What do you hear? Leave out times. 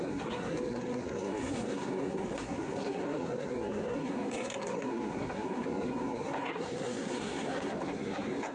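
Diesel engine of a JCB 3DX backhoe loader running steadily under load as the backhoe digs soil and dumps it into a tractor trolley, with a few scattered knocks of the bucket and falling earth.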